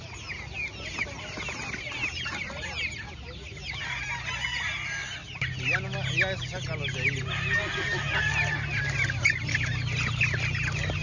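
Many chickens clucking and calling together, a dense chatter of short calls, with a steady low hum underneath. It grows louder about halfway through.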